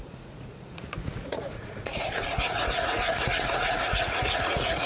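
A few sharp clicks of metal utensils on a steel pan, then from about two seconds in a metal spatula stirring a creamy sauce, scraping steadily and rapidly across the bottom of the pan.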